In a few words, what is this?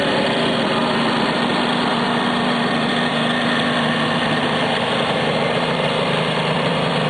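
motorcycle engine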